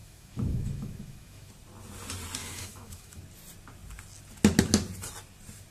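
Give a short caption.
An acrylic quilting ruler and rotary cutter being handled on a cutting mat.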